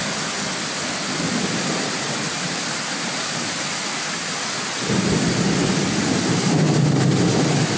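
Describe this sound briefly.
Heavy rain falling steadily in a thunderstorm, with rolling thunder.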